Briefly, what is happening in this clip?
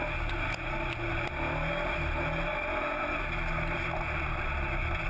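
Twin-turbo Nissan VQ30 V6 of an off-road buggy running hard under load, its revs rising and falling continuously, heard from an onboard camera in the open cockpit.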